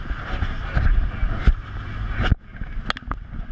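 Steady noise of a dive boat's engine and wind on deck, dropping away sharply about two and a half seconds in, followed by a few sharp knocks and clicks of dive gear being handled close to the microphone.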